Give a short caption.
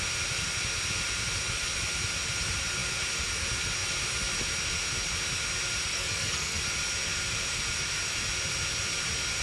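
Dyson V7 Motorhead cordless stick vacuum running steadily at full power, its motorized brush roll spinning: rushing air with a steady high-pitched motor whine.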